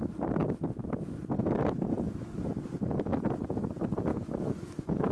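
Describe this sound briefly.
Wind noise on the microphone: a loud, uneven rush that swells and dips.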